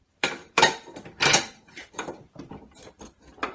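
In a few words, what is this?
metal vise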